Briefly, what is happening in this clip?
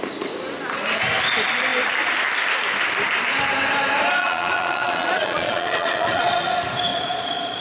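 Basketball game in a large gym: the ball bouncing on the wooden court, shoes squeaking, and players and coaches calling out, all with hall echo.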